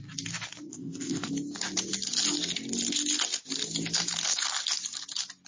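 Foil wrapper of a 2024 Topps Series 1 baseball hobby pack being torn open and crinkled by hand.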